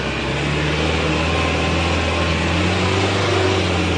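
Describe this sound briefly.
Sonalika 750 tractor's diesel engine, fitted with an oversized 61-number turbo, running hard and loud.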